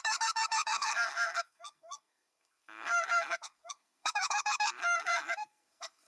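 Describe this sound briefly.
Goose honking.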